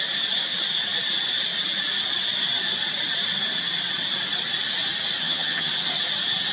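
Steady, high-pitched chorus of insects, an unbroken drone.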